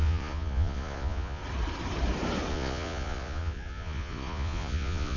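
Small waves breaking and washing up onto the sand, with wind buffeting the microphone in gusts and faint voices of people on the beach.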